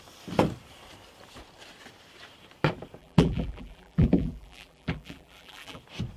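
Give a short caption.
Irregular wooden knocks and thuds as a plywood panel is handled and fitted into a wooden wall opening, wood bumping on wood, some blows sharper than others.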